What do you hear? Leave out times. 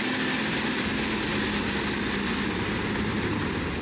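Heavy diesel engines of a tipping dump truck and a crawler bulldozer running.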